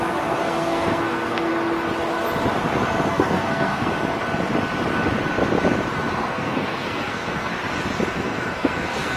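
Steady engine drone of track maintenance machines moving along the rails, with a few held tones over an even rumble and hiss.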